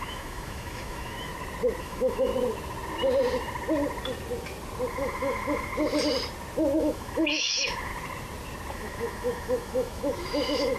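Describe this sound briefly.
Great horned owl hooting.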